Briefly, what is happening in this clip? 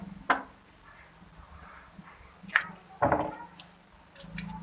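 Irregular small metallic clicks and taps of a Phillips screw being handled and driven in with a hand screwdriver at the bottom of a laser printer's power-supply bracket.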